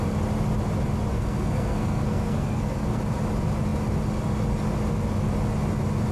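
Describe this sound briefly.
Steady cabin noise of an Airbus A350-900 airliner descending on approach: an even, low rumble of airflow and engines with a faint steady hum, unchanging throughout.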